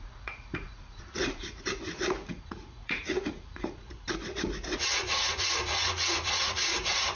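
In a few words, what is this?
hand saw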